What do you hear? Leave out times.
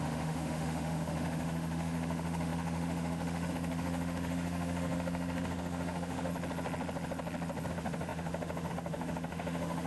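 Light turbine helicopter with a two-blade main rotor running on the ground.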